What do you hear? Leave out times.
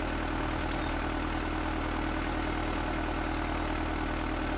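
Volvo BM 6300's diesel engine running steadily at a constant speed.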